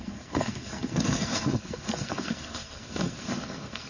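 Irregular knocks, taps and rustling of plastic items and cardboard as things are lifted out of a cardboard box, with a sharp knock about half a second in and a louder clatter near the end.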